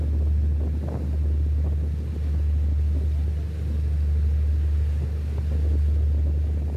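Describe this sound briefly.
Loud, steady low rumble of a boat's engine on open water, mixed with wind buffeting the microphone.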